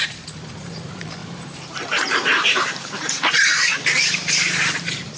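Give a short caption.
Long-tailed macaques screaming and squealing in a scuffle, in repeated sharp high-pitched outbursts.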